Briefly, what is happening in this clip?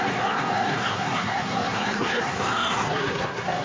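Vehicle engines running and revving through a crowd of shouting voices.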